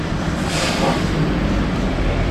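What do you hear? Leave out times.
Large coach bus's diesel engine running close alongside, over steady road and wind noise.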